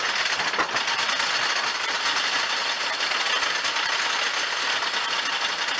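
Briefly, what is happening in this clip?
Lightning Racer wooden roller coaster train rolling over the wooden track and getting steadily louder.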